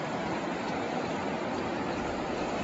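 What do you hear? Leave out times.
Shallow river current running steadily over a riffle, an even rush of water throughout.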